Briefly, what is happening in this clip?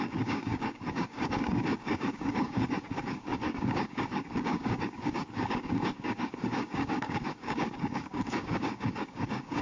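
Wind buffeting and handling noise on a hand-held action camera's microphone as its holder runs: a steady, rough rumble full of rapid small thumps.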